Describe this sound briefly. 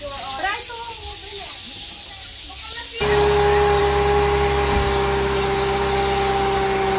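A car engine.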